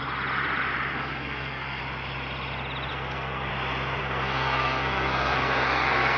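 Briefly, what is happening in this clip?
Boeing 757-225 twin-engine jet airliner flying past overhead, a steady jet roar that swells and eases several times.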